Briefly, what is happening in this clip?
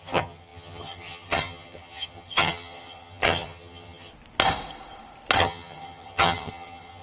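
Sledgehammer striking a metal stake: a few lighter knocks.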